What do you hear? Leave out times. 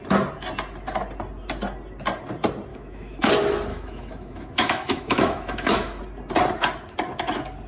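Irregular clicks, taps and knocks of a laser printer's plastic and sheet-metal casing being handled and worked with a small tool.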